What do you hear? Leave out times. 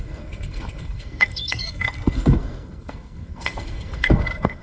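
A bicycle being ridden on a gravel track, with a steady rush of wind on the microphone and tyre noise.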